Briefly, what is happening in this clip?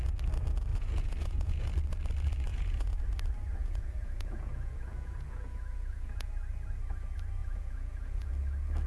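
Road and engine noise of a moving car heard from inside the cabin through a dashcam microphone: a steady, loud low rumble.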